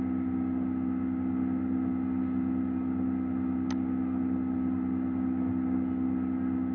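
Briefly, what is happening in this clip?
Steady electrical hum in the recording.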